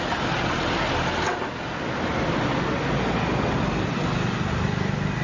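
Busy street ambience: a steady wash of road traffic, with an engine drone growing stronger partway through and a few brief light clicks.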